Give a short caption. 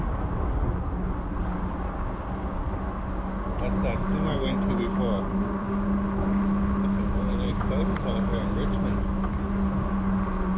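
Steady riding noise from a Rad Runner Plus e-bike on a paved path: wind rumbling on the microphone and tyres rolling, with a steady low hum throughout.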